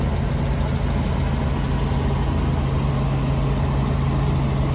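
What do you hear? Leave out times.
Helicopter in flight, heard from inside the cabin: a loud, steady drone of engine and rotors, a strong low hum under a broad rush of noise.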